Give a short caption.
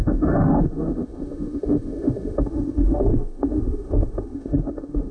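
Muffled underwater water noise from a microphone below the surface.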